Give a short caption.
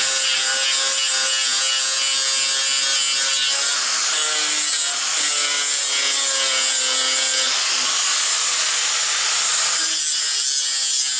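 Electric angle grinder grinding weld remnants off a flat steel bar: a steady high motor whine over a harsh grinding rasp, its pitch wavering as the disc is pressed into the steel, with brief let-ups a few times as the disc comes off the work.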